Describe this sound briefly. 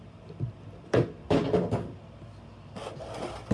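Cardboard Funko Pop box being handled: a few sharp knocks with scraping between them.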